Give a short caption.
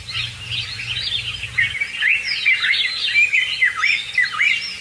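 A busy chorus of many small birds chirping and twittering in quick, overlapping calls.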